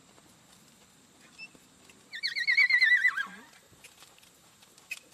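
A horse whinnying once, a loud, quavering neigh about two seconds in that lasts just over a second and drops in pitch at the end.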